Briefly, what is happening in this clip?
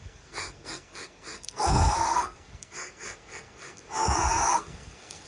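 A man doing xixihu qigong walking breathing: a run of short sniffs in.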